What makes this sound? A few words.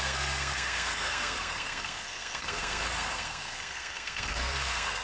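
scooter engine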